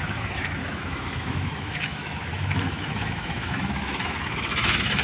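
Forklift engine running steadily at idle, a low even hum. A rushing hiss grows near the end.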